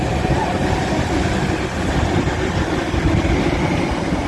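City street traffic: cars and other vehicles passing through a junction, a steady low rumble of engines and tyres.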